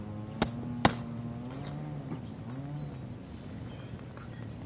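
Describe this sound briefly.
Farm animals, likely sheep or goats, calling faintly in the background.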